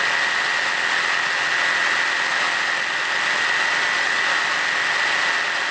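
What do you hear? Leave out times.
Bosch reciprocating saw with a pruning blade cutting through a wooden log, running at steady full speed with a high whine.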